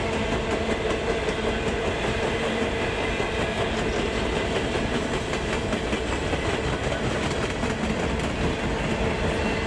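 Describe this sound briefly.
Norfolk Southern coal hopper cars rolling past at a steady, unbroken level, their steel wheels running over the rails.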